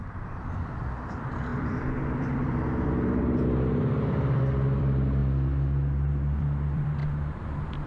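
Vehicle engine running steadily under a rider's wind and road noise, its hum easing slightly lower in pitch as the vehicle slows, with a shift in the hum about seven and a half seconds in.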